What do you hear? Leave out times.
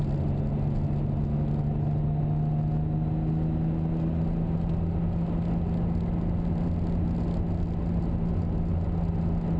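Inside the cabin of a 1988 RUF CTR 'Yellow Bird', its twin-turbo flat-six is pulling hard on track over a constant low rumble.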